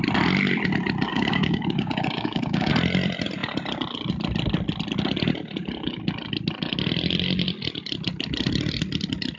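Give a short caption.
Engine of a large-scale radio-controlled Yak 54 model aeroplane running on the ground.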